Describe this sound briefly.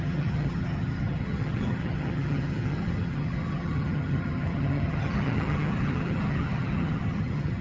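Volvo D9B six-cylinder diesel and Voith automatic driveline of an articulated bus under way, heard from inside the cabin as a steady low drone.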